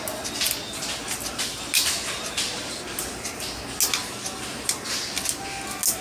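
A pry tool clicking against the frame of a laptop LCD panel as it is worked along the edge. There are several sharp, irregular clicks, the loudest about two seconds in and near the end.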